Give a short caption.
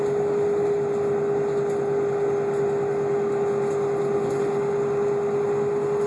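Irisbus Citélis 12 city bus with a Voith automatic gearbox driving at a steady speed, heard from inside the cabin: a steady drivetrain whine over engine and road noise, with a few small rattles and knocks.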